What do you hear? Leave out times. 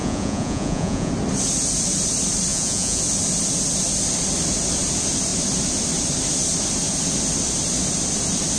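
Automatic reciprocating spray painting machine running in its spray booth: a steady mechanical rumble with a high hiss from the spray guns.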